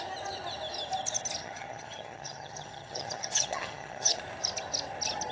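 A feeding flock of small birds and parakeets chirping: many short, high calls overlapping, with a few louder ones from about three seconds in.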